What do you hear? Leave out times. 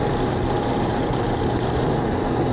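Steady, even background noise with a faint constant tone running through it and no distinct events: the room's ambient hum and hiss.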